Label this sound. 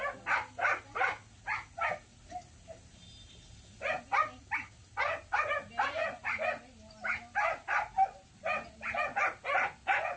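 dog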